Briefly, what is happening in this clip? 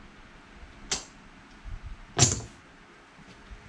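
Clay casino chips clicking as they are stacked onto and lifted off a felt craps layout: a scattering of short separate clicks.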